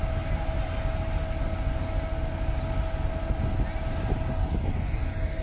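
Pakistan Railways GEU40 diesel-electric locomotive running as it draws slowly into the station: a steady engine drone with a constant whine over a heavy low rumble.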